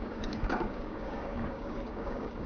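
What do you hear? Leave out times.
Mountain bike riding over a dirt singletrack trail: steady wind rush on the microphone and tyre and frame rumble.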